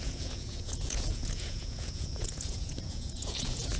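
Stretchy fabric arm sleeve rustling and scuffing as it is pulled up the arm by hand. It comes in a few short scuffs, the sharpest about a second in.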